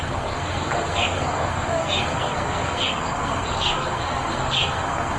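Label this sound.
bird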